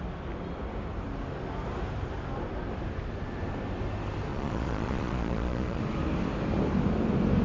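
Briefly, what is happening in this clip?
Street traffic.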